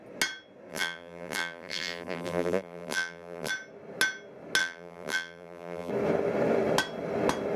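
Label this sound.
hammer on anvil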